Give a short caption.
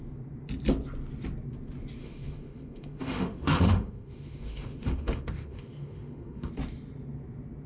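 Plastic washing-machine drain pump and its housing being handled and fitted together on a bench: scattered knocks and clicks.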